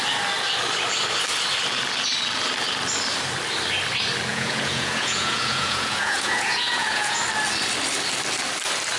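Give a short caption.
A rabbit chewing fresh cannabis leaves: a run of short crisp clicks and leaf rustling.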